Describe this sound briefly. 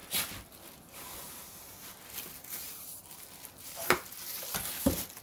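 Bubble wrap and plastic packing rustling and crinkling as a cardboard box is handled and pulled out of a packed carton, with several sharp taps and knocks of the box.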